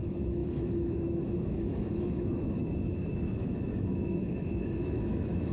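Mixed freight cars (tank cars, a centerbeam flatcar, covered hoppers) of a manifest freight train rolling past: a loud, steady rumble of steel wheels on rail.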